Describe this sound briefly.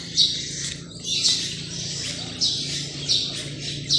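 Small birds chirping and twittering over and over, many short high calls.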